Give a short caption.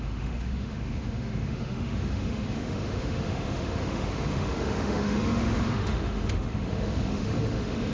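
1949 Ford flathead V8 engine and road noise heard inside the cabin as the car pulls away and gathers speed, growing louder throughout, with the engine note breaking off and picking up again a few times at gear changes on the three-speed column shift.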